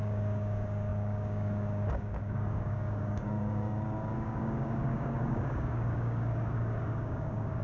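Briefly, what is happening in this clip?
Lotus Elise S3 1.6's four-cylinder engine and exhaust pulling along a winding road, the note climbing and falling with the throttle. It breaks in pitch several times, as on gear changes.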